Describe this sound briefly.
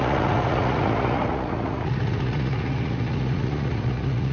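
Takeuchi compact crawler excavator running, its engine a steady low drone.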